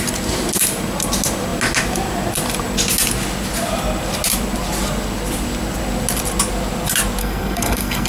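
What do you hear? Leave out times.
Irregular light clicks and taps from handling an opened Samsung Galaxy A10: the display's flex-cable connector being unplugged and pressed back onto the board, and fingers and parts tapping, to test the touchscreen again after it did not respond.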